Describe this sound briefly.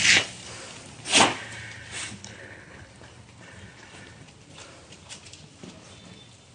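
A dog moving about on a concrete floor.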